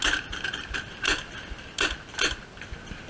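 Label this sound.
paintball gunfire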